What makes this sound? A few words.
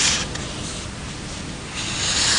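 marker pen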